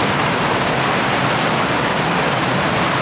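Steady rushing of running water in fish-farm holding tanks.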